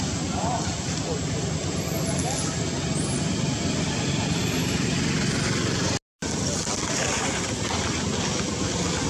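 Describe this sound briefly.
Steady outdoor background of road traffic with motorbikes and indistinct voices.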